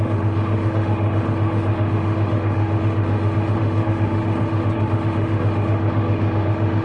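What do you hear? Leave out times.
Metal lathe running steadily with a constant machine hum, its spindle turning a steel wheel nut in the chuck while a carbide insert tool faces the nut's wrong taper flat.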